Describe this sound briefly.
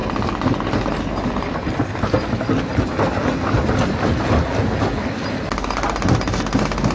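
Stone jaw crusher running and crushing rock: a continuous loud din of dense knocks and grinding as stone breaks between the jaws.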